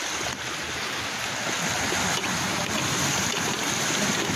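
Sea surf washing over shoreline rocks: a steady rushing noise.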